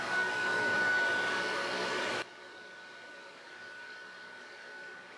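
High-velocity pet dryer blowing with a steady high whine, the noise cats are afraid of. About two and a half seconds in, the loud rush of air cuts off suddenly, leaving a much quieter steady hum with the same whine.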